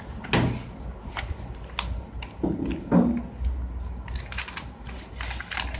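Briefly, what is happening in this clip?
Pages of a handmade paper magazine turned by hand: a few short paper rustles and flaps over a low steady hum.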